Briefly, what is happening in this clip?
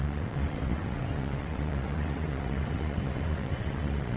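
Distant city road traffic: a steady low rumble of many cars and buses.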